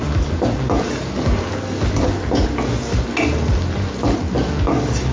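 Onions and spices sizzling in oil in an aluminium kadai while a wooden spatula stirs them, with repeated short scraping strokes against the pan over a steady frying hiss.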